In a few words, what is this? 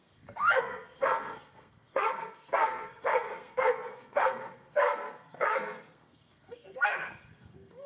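dog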